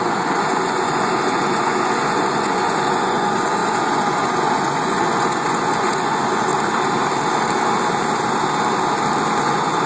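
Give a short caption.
Tractor-driven Lewis chain trencher at work: the tractor's engine runs steadily under load while the digging chain and side conveyor lift soil out of a drain trench into a dump bed. It is one even mechanical din with no breaks.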